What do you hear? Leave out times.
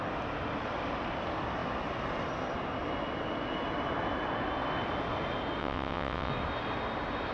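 Airbus A330-223's Pratt & Whitney PW4000-series jet engines landing. A steady jet rush carries a high whine that slides down in pitch.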